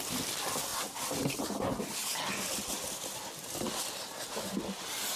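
Cardboard box and styrofoam packing scraping, rubbing and knocking as a portable 12 V fridge-freezer is pulled up out of its box.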